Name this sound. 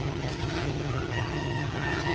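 rooster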